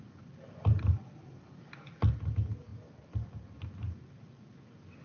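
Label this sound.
thumps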